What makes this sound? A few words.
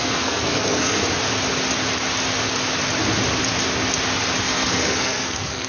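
rain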